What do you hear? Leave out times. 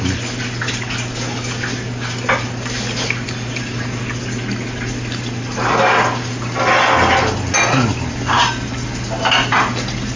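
Light clinks of chopsticks and dishes at a table over a steady low hum.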